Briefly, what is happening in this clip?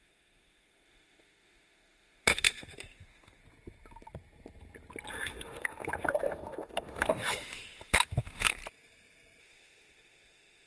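Lake water heard through an underwater camera during a freedive: a low murmur with a few scattered clicks.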